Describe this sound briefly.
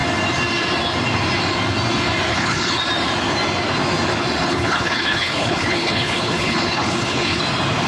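Double-stack intermodal freight cars rolling steadily past: a continuous rumble and rattle of steel wheels on rail, with faint high-pitched wheel squeal running through it.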